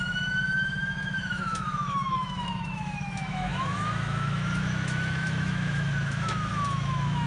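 Fire engine siren wailing, heard from inside the cab of a 2011 Pierce fire engine over the low drone of its diesel engine. The pitch climbs quickly and then sinks slowly, about once every five seconds.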